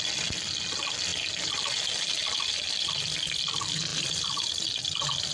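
Hot mustard oil sizzling and crackling steadily in a kadai as fried stuffed pointed gourds are lifted out with a metal spatula. There is a single sharp clink of the spatula on the pan about half a second in.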